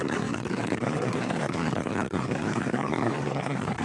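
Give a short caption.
Steady rush of wind and road noise from riding at speed on a 2018 Kawasaki Ninja 650.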